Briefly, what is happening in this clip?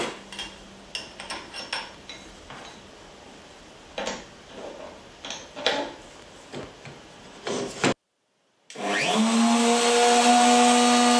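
Clicks and knocks of metal router parts and wrenches being handled on a wooden bench.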